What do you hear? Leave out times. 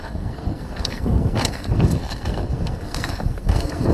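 Mountain bike descending a dirt forest trail at speed: wind buffeting the camera microphone and the tyres rumbling over the ground, with the bike clattering over bumps as short knocks.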